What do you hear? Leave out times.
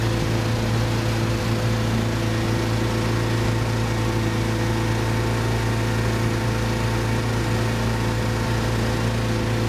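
Tow boat's engine running steadily at towing speed, with the rush of water and wind beneath it.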